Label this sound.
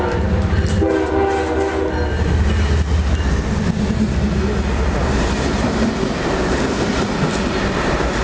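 diesel locomotive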